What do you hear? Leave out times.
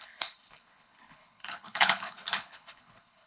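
Light clicks and rustles of craft supplies being handled: a paper tissue moved about and plastic marker pens set down and shifted on a cutting mat.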